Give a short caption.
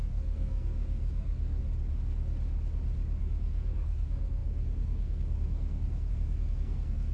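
Steady low rumble of a Scania R450 truck's 13-litre six-cylinder diesel and its tyres on the road, heard from inside the cab while driving.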